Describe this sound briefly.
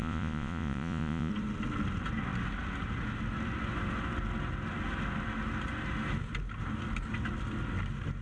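Classic hatchback race car's engine heard from inside the stripped cockpit, running hard at racing speed.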